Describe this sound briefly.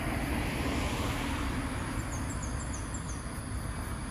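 Road traffic: a steady low rumble.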